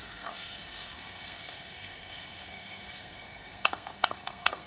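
Steady hiss and sizzle of food cooking in clay pots over a fire, the sambar at the boil, with a quick run of five or six sharp clicks about four seconds in.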